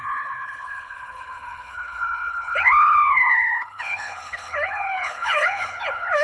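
Golden retriever puppy howling: a loud howl that sweeps up and falls away about two and a half seconds in, followed by quick wavering up-and-down howls. Before that, a long, slowly falling tone plays.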